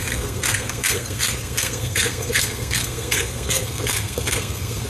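Hand-twisted pepper grinder grinding peppercorns: about a dozen short crunches, two or three a second, stopping near the end.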